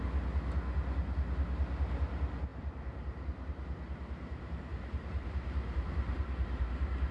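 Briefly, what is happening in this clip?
Wide-cab diesel freight locomotives rolling slowly past, their engines running with a heavy, steady low rumble.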